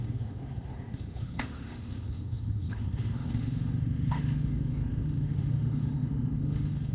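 Insects trilling steadily at one high pitch over a low rumble that grows louder near the end, with a couple of sharp clicks.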